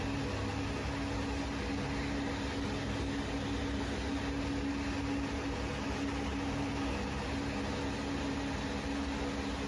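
Electric fan running with a steady hum and even hiss, over one constant low tone.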